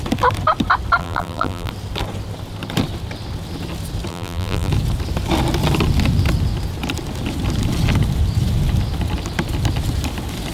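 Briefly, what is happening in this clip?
Turkey calling.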